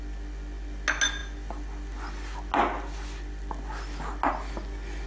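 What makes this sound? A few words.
glass bowl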